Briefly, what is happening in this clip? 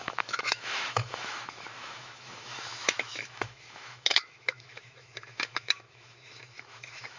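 Hands unpacking and assembling a compact canister stove: metal-on-metal clicks, knocks and scrapes as the burner and gas canister come out of the cook cup and the burner is screwed onto the canister.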